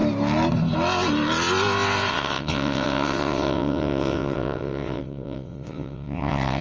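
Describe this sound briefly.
A rally car's engine revving hard as it passes close by, its note rising and falling.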